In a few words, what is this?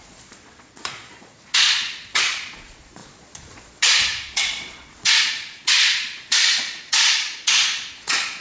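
sticks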